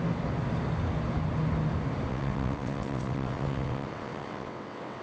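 Diesel train engine running with a steady low hum over rumbling noise; the engine sound drops away about four seconds in.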